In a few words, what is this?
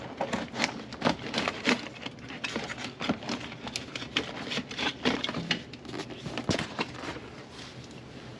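power drill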